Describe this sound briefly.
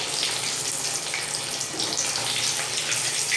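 Potato-stuffed bread rolls deep-frying in hot oil in a steel kadai: a steady sizzle as they are lifted out golden brown with a wire strainer, with a few faint clicks.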